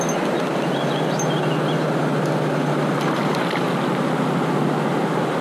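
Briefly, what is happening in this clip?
Steady rush of the fast-flowing river.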